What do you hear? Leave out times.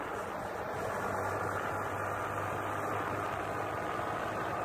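Motorcycle riding at speed: wind rushing over the microphone with a steady engine hum beneath it, the engine note dropping away a few times and coming back.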